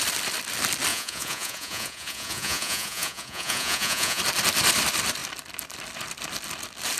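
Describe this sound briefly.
A bag being crinkled.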